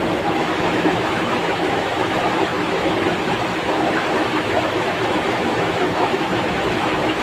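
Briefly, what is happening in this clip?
Steady rush of a swift, shallow stream running white over rocks and small rapids.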